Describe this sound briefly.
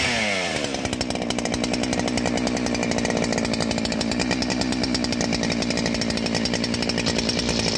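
Husqvarna 395XP 94 cc two-stroke chainsaw, ported and with a muffler mod, starting at once and idling.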